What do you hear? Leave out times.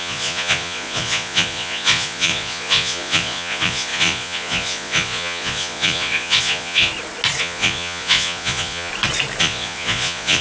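Wicked Edge guided-rod sharpener's diamond stones stroked by hand along the clamped edge of a Benchmade Nakamura 484's M390 steel blade.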